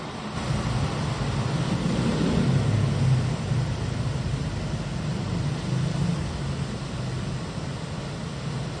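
Electric passenger train running out of a tunnel toward the station: a steady low rumble that starts about half a second in, is loudest two and a half to three and a half seconds in, then eases a little.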